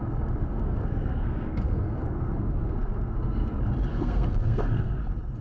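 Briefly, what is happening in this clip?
Steady low rumble of a car driving at speed on a highway, heard from inside the cabin: road and engine noise.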